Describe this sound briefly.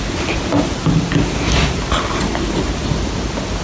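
A few faint, scattered clicks and light knocks of utensils and food containers being handled on a small table.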